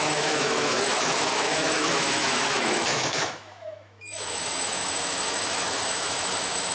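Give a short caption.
TBS Discovery quadcopter's four brushless motors and propellers spinning up.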